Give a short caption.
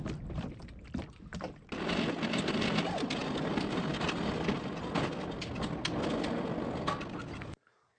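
Tractor engine running while it drives with a caged IBC tote on its front forks, with many knocks and rattles and wind on the microphone.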